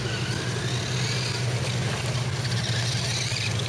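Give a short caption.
Electric motor and gearing of a Thunder Tiger Jackal 1/10-scale 4WD RC buggy whining, rising and falling in pitch as it is driven up a loose dirt slope, with a steady low hum underneath.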